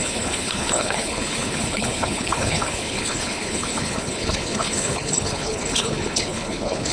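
Puppies suckling at their mother's teats: soft wet smacking and clicking sounds scattered throughout, with two louder clicks about six seconds in.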